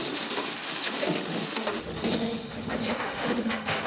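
Deck noise aboard a commercial fishing trawler: a steady rush of wind and water with many small knocks and clatters from the net and its floats being handled. A low rumble comes in about halfway through.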